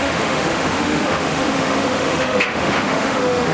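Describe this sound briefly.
JCB tracked excavator running under load with a steady whine, its bucket digging, scraping and dumping rocky soil.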